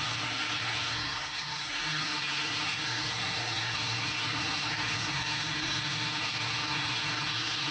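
Steady electrical mains hum and buzz with many evenly spaced overtones, dipping briefly about one and a half seconds in.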